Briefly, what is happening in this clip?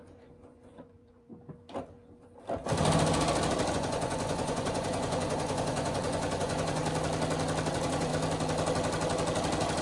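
Domestic electric sewing machine stitching a fabric mask tie.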